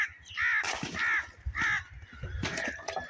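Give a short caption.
A crow cawing.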